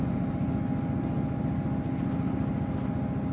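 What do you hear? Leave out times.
Diesel multiple unit, a Class 158, running steadily along the line. Its engine drones under the wheel noise with faint clicks now and then.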